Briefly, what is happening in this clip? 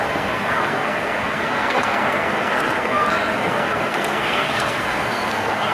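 Wind on the microphone and choppy water lapping at the bank.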